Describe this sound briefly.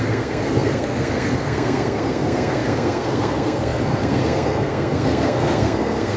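JR East E233-3000 and E231-1000 series electric trains, coupled into one long train, running past without stopping: a steady, loud rumble of wheels on rail and running gear that lasts the whole time.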